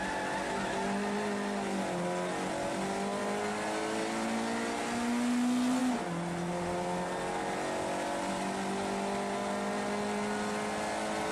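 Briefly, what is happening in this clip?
Race car engine heard from inside the cockpit, pulling hard through the gears.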